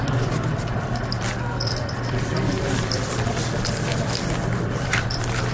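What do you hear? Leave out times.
Poker chips clicking lightly and irregularly as a player handles and stacks them, over a steady low hum of the card room.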